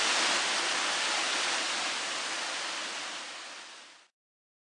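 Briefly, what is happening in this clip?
Rushing water of a tall cascading waterfall pouring over rocks into a pool, a steady dense hiss.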